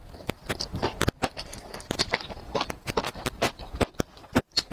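Close-up eating sounds: wet slurps and many quick chewing smacks and clicks as grilled enoki mushrooms are sucked off a skewer and chewed.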